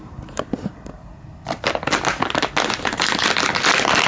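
Black plastic packaging crinkling as hands unwrap it: a few scattered crackles at first, then continuous, louder crinkling from a couple of seconds in.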